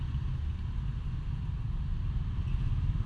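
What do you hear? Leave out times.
Motorcycle riding slowly in street traffic: the bike's engine running under a steady low rumble of wind on the microphone.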